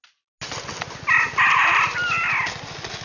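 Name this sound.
rooster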